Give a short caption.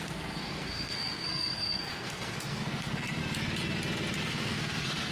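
Steady street traffic noise, with a few sharp clinks and clatters of stainless steel bowls being stacked into a plastic basin.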